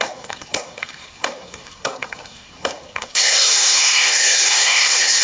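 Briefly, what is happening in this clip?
A forged chainsaw-steel knife blade chopping and striking, about twenty sharp irregular knocks as it cuts through wire and wood on a block.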